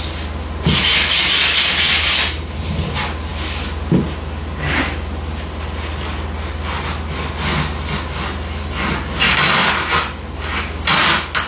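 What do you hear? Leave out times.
Sandpaper on a hand block scraping over rigid polystyrene foam insulation board in quick back-and-forth strokes, shaping a foam kayak hull.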